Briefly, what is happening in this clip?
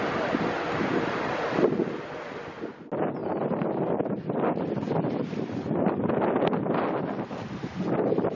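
Wind buffeting the microphone over a continuous rushing, crackling noise of an icebreaker's hull crushing through sea ice.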